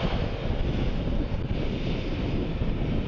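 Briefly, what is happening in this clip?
Boeing 737's two turbofan engines running steadily as the airliner rolls along the runway close by.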